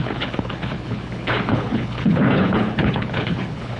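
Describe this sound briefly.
Scuffle on a wooden porch: a string of knocks and thuds, with four louder noisy crashes spread through.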